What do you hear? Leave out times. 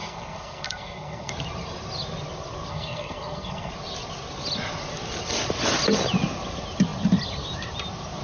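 Plastic tape lure rustling in bursts as it is handled and bundled up.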